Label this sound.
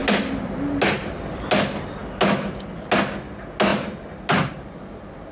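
cake pan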